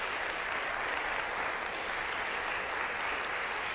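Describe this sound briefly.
Crowd applauding: a steady, even wash of many hands clapping.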